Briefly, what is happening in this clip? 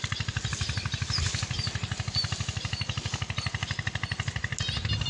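A small engine running steadily, pulsing rapidly and evenly, with faint chirps over it.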